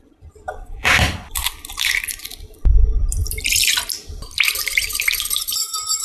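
Kitchen food-preparation sounds: three sharp clinks of utensils or dishes about a second in, then two longer stretches of noisy handling.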